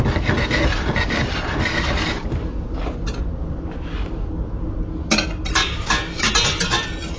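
A rasping scrape for the first two seconds or so, then, from about five seconds in, a wire whisk rattling, clicking and scraping against a stainless steel saucepan as cream is whisked into a pan sauce.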